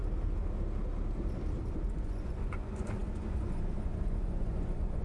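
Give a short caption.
Semi-truck's diesel engine running steadily with a low, even hum.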